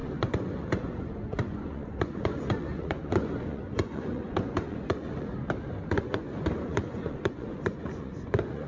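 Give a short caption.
A barrage of aerial firework shells bursting.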